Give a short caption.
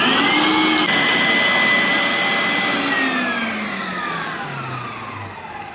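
Stand mixer motor running with the flat beater, creaming butter and sugar.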